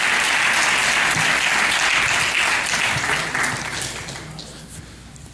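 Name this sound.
applause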